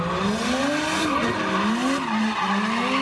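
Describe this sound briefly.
Drift car's engine revving hard, its pitch rising and falling again and again as the driver works the throttle through the slide, with the tires squealing and skidding on the asphalt.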